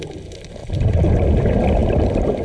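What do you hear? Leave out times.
Scuba diver breathing through a regulator, heard underwater.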